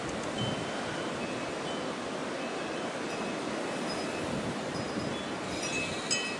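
Steady wind noise and hiss picked up by a compact camera's built-in microphone. Faint high chime tones ring now and then, with more of them about five and a half seconds in.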